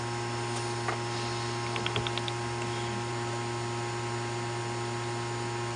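Steady electrical hum made of several constant tones. A quick run of about six faint ticks comes a little over one and a half seconds in.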